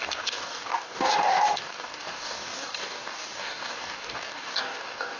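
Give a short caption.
Pork ribs bubbling and sizzling in a wok, with metal tongs clicking against the pan now and then as the ribs are turned.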